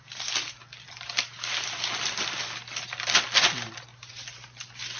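Paper banknotes rustling and crinkling as folded bills are handled and unfolded, with a few sharper crackles, over a steady low hum.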